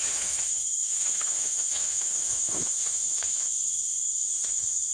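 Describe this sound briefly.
A steady, high-pitched chorus of forest insects buzzing in several pitch bands at once.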